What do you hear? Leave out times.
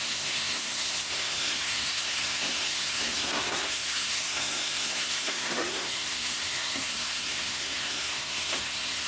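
Pork and vegetables sizzling steadily in a frying pan as they are stir-fried, with a few short knocks of chopsticks against the pan.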